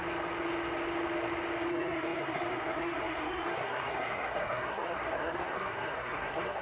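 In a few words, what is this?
immersion blender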